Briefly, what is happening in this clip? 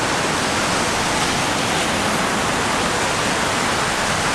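Plaza fountain with a tall jet and water spilling over a long ledge into a pool: a steady, loud rush of falling and splashing water.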